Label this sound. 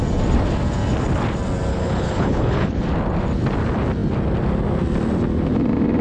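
dirt bike engine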